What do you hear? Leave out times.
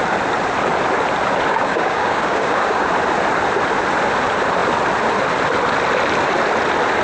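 Rocky mountain stream rushing over stones: a steady rush of running water.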